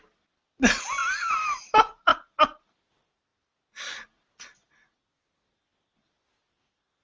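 A person laughing: a long wheezy laugh with a wavering pitch, then three short sharp bursts of laughter. It ends with two faint breathy gasps, after which the line goes dead.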